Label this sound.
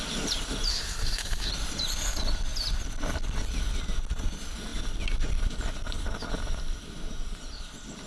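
birds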